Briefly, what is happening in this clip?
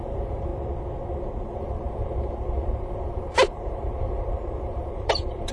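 Steady low rumble and hiss of wind and distant background noise on an outdoor webcam microphone, with about ten sharp clicks or taps at irregular intervals.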